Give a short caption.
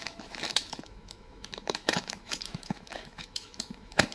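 Plastic courier mailer bag being pulled and torn open around a cardboard box: irregular crinkling and tearing with scattered sharp crackles.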